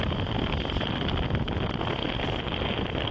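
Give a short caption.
Wind buffeting the microphone on a sailboat under way, with water washing along the hull and a steady high tone underneath.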